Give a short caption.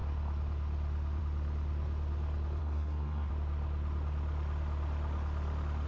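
A machine running steadily with a deep, even hum that stays the same throughout.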